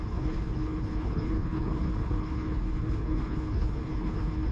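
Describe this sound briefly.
Cabin noise of an Airbus A220 taxiing, its Pratt & Whitney PW1500G geared turbofans at low power.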